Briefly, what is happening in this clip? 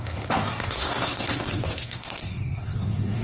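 Plastic nutrient pouch crinkling and rustling as it is handled and turned over, in two spells of crackling with a quieter stretch between.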